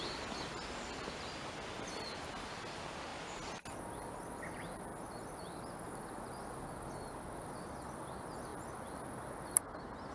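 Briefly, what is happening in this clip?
Steady outdoor background hiss of a rural yard.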